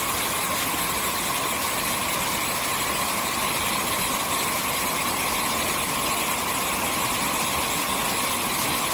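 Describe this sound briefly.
A stream's water running in a steady, unbroken rush, with faint steady high-pitched tones over it.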